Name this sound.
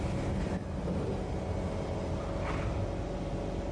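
train doors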